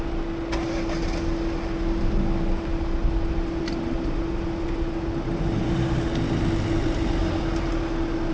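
UK level crossing after a train has passed: a steady single tone from the crossing equipment sounds on while the barriers lift, over a car engine idling at the barrier and background road noise. A low rumble swells near the end.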